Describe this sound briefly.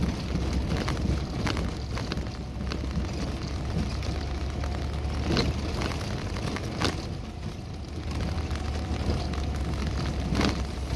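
Off-road vehicle driving on a rough gravel dirt track, heard from inside the cabin: a steady low engine and road rumble, with frequent sharp knocks and rattles as the vehicle goes over bumps and stones.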